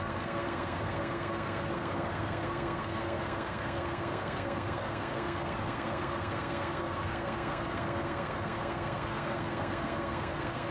Mergenthalerring, Berlin, Deutschland - A100 - bauabschnitt 16 / federal motorway 100 - construction section 16: agitator and pump
cleaning the drum of a concrete mixer truck, pump separates concrete and water, water runs into the basin, agitator starts agitating
january 2014
Berlin, Deutschland, European Union, 22 January 2014, 16:30